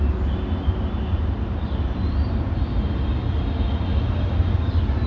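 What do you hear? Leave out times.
Steady low outdoor background rumble.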